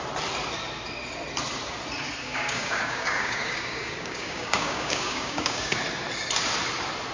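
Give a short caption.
Badminton hall sound: rackets hitting shuttlecocks in sharp clicks across several courts, with short high shoe squeaks on the court mats over a steady murmur of crowd chatter.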